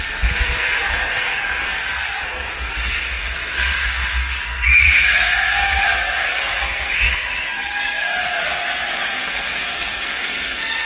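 Hockey skate blades hissing and scraping on rink ice as the skater wearing the camera moves, over a steady low rumble. A short, louder high-pitched scrape comes about four and a half seconds in.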